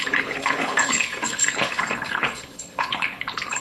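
Smoothie sloshing inside a plastic bottle as it is shaken hard, in quick irregular strokes with a short break about two-thirds of the way through. The shaking mixes back a smoothie that has probably settled to the bottom.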